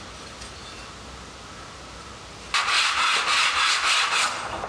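Wooden saw handle rubbed back and forth on sandpaper taped flat to the bench, a scratchy sanding noise in rhythmic strokes that starts suddenly about two and a half seconds in. Quicker, evenly spaced rubbing strokes follow near the end.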